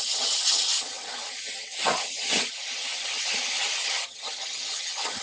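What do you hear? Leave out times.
Gravity-feed airbrush spraying nitrocellulose grey primer thinned 1:1 with N.C thinner: a hiss of air and paint mist that swells and eases.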